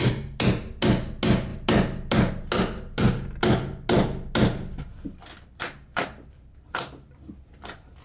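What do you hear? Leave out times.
Milwaukee Fuel right-angle drill (Super Hawg) running under load, driving a hole saw through wood.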